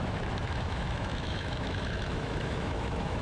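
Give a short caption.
Go-kart engine running hard, heard from on board the kart.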